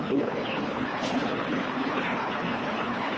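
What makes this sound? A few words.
bird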